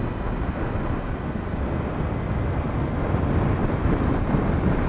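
Wind rushing over the action camera's microphone as a Suzuki GSX650F motorcycle rides along a road, with engine and road noise beneath. The rush swells a little after about three seconds.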